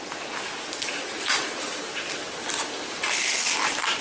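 Bagged comic books being handled: a few light taps, the sharpest about one and a half seconds in, then a brief rustle of the plastic sleeves near the end.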